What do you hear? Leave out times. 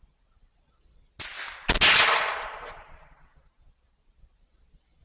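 Smith & Wesson M&P 15-22 semi-automatic .22 LR rifle firing Aguila rounds.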